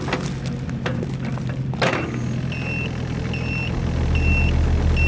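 Excavator diesel engine running, with a few sharp knocks in the first two seconds. A little past halfway its travel alarm starts, giving short high beeps a little under once a second, while the engine grows louder.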